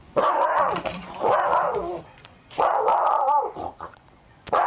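Miniature Australian shepherd barking, about four loud, drawn-out barks, as a warning at someone at the door it does not recognize.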